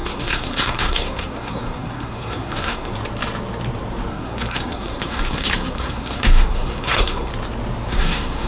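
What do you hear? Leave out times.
Foil wrappers of Bowman Chrome trading-card packs being torn open and crinkled, in faint, irregular crackles and rips.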